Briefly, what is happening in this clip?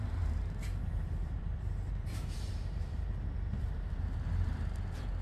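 Semi-truck diesel engine running low and steady as the tractor-trailer manoeuvres slowly, with about four short hisses of air from the air brakes.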